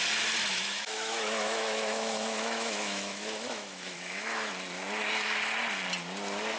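Off-road 4x4 engine revving hard and held near the limit as it climbs a slope of loose rock. The revs dip and rise again several times over the second half. Tyres spin and scrabble on the stones.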